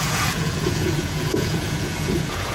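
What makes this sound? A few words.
mechanism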